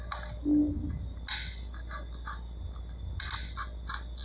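Small knife cutting thin strips of lemon peel on a cutting board: a few sharp clicks of the blade tip against the board, the loudest about one and a half seconds in and a quick run of three near the end.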